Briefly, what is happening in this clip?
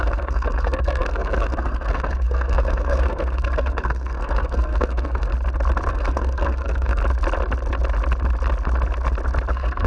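Steady rumble of wind buffeting the camera microphone, mixed with the rattle of a dog-drawn rig rolling fast over a rough grassy forest track.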